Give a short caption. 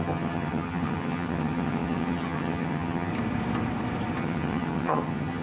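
Wooden spatula stirring and scraping a thick yogurt-and-masala mix around a nonstick frying pan, with a few sharp knocks of the spatula against the pan.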